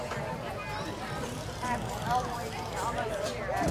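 Indistinct talking from several people at once, spectators' and players' voices overlapping without clear words.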